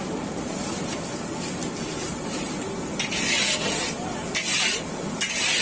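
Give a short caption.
Long metal ladle stirring chicken curry masala in a large iron kadai, the food sizzling steadily as it fries.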